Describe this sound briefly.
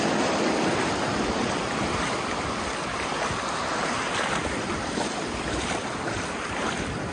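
Gulf of Mexico surf: small waves breaking and washing up over the sand.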